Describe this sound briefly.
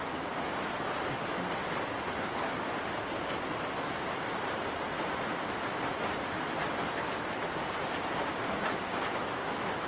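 Steady, even rushing hiss with faint scattered ticks.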